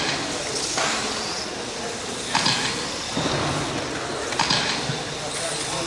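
Electric 1/12-scale on-road RC race cars running laps, a continuous whirring hiss of motors and tyres with sharp surges every second or so as cars pass and accelerate.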